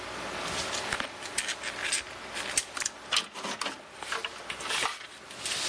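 Experimental noise track: irregular clicks, clatter and crackle over a steady low hum, with a hissing swell near the end.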